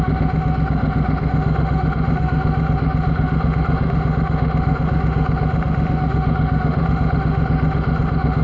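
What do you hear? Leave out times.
Triumph Speedmaster motorcycle's parallel-twin engine idling steadily while the bike stands still.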